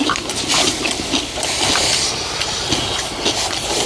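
Metal spoons scraping and clicking against a large wok while scooping egg fried rice, with chewing and mouth sounds of eating, over a steady hiss.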